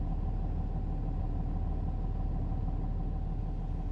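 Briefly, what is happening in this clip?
Peterbilt 337 wrecker's diesel engine idling steadily, heard from inside the cab.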